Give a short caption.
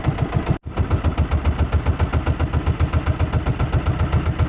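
Outrigger fishing boat's engine running steadily under way, a fast even pulsing beat with the thud of each firing strongest in the low end.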